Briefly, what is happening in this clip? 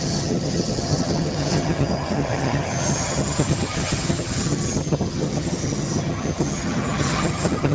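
Small model turbojet engine of a radio-control jet running on the ground, with a loud rushing exhaust and a thin, very high whine that rises and falls again and again as the throttle is worked while it taxis.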